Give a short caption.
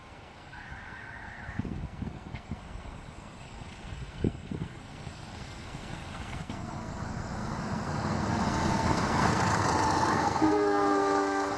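Passenger train approaching and passing, its rumble and wheel clatter building to a peak.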